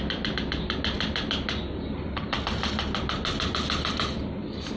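Square resin diamond-painting drills poured from their bag into a plastic drill tray, with small, faint clicks as they land. The clicks come in two runs of several a second, with a short pause in between.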